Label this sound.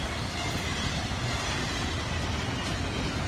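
freight train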